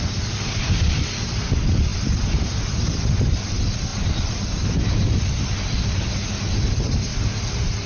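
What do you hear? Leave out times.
Spray foam gun hissing steadily as it sprays polyurethane foam, with a low steady hum underneath.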